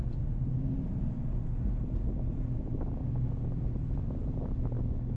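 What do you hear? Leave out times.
Muscle-car V8 engine running steadily at an unchanging speed, its deep note neither rising nor falling.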